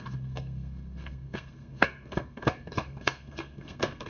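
A tarot deck being shuffled by hand: a quick run of card flicks and slaps that gets louder and faster about halfway through.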